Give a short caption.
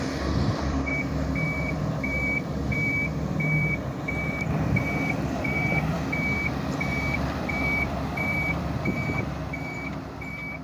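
Komatsu PC130F hydraulic excavator's diesel engine running steadily.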